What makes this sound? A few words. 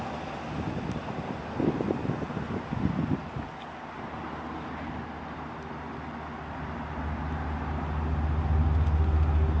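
car engine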